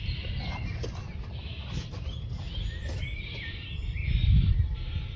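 Small birds chirping, a scatter of short rising and falling calls, over a steady low rumble, with a brief low swell about four and a half seconds in.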